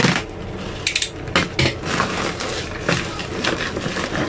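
Plastic courier mailer bag being cut open with a box cutter and pulled back by hand, with the plastic and bubble wrap crinkling and rustling. The loudest rustle comes right at the start, then irregular crackles follow.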